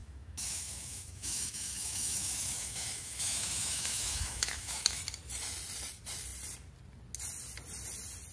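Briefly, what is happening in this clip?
Aerosol spray paint can hissing.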